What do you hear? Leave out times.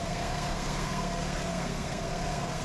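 Polaris RZR 1000 side-by-side engine running steadily under way on the trail, with a steady whine over the engine note.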